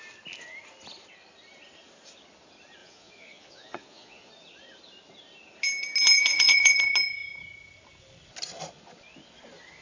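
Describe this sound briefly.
Birds chirping throughout.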